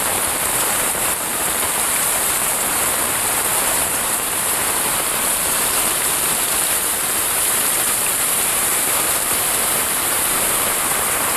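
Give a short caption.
Heavy tropical rain pouring onto roofs, paving and foliage: a dense, steady hiss with water running off the roof edges.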